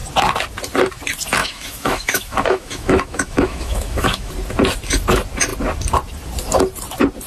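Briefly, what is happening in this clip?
Close-miked chewing of chalk: dense, irregular crunching and crackling in the mouth as the pieces break up.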